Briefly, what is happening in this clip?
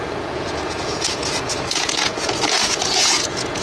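Packing tape peeled off a styrofoam box and the foam lid worked loose by hand, heard as several short bursts of scraping and crackling.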